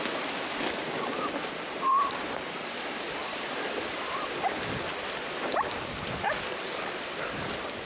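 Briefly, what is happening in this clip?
Tracking dog on a leash giving several short, rising whines over steady rustling of dry grass and brush underfoot.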